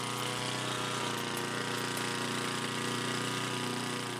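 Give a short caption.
The homemade RC lawn mower's 173cc single-cylinder gas engine running steadily.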